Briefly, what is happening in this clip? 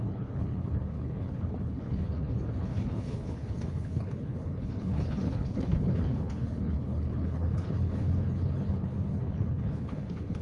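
Steady low rumble of road and engine noise heard inside a moving car's cabin.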